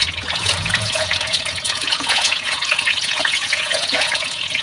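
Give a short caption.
Whole boiled eggs sizzling in hot oil in a nonstick kadhai: a steady crackling sizzle full of small pops.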